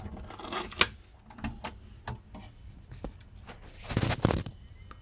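Plastic clicks and clatter from a Technics RS-D190W double cassette deck's tape doors and cassettes being handled, with a louder rattle about four seconds in.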